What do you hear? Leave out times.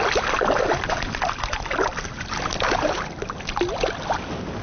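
A hooked fish splashing and thrashing at the water's surface as it is played to the boat on a fly rod.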